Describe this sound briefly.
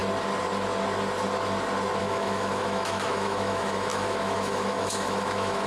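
Steady machine hum with several fixed pitches from the rolled-ice-cream machine's refrigerated cold plate running, with a few sharp clicks of a knife tapping a plastic cutting board as an avocado is cut.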